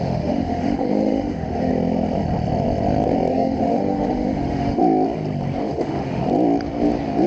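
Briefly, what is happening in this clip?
Dirt bike engine heard from the rider's chest, revving up and down as the bike accelerates and shifts along the track.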